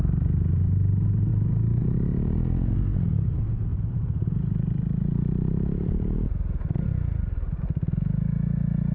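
Motorcycle engine running under the rider at low road speed, its pitch rising and falling with the throttle, with a brief drop about six and a half seconds in and the revs climbing near the end.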